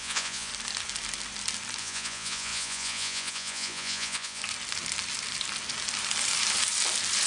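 Chopped onions frying in hot mustard oil in a kadai, a steady sizzle full of small crackles that grows louder near the end.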